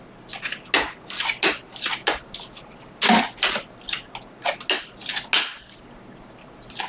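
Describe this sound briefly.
Stack of Panini Mosaic football cards being flipped through by hand, the glossy cards sliding and snapping against one another in a quick run of short crisp swishes and clicks.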